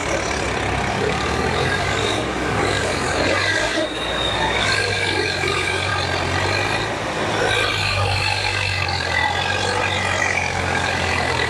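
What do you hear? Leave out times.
Diesel tractor engine running with a steady low hum as a Swaraj tractor moves slowly forward over dirt.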